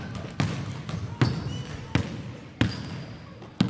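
Basketball being dribbled on a hardwood gym floor: five sharp bounces a little under a second apart, each ringing briefly in the hall, with a short squeak of shoes on the floor between them.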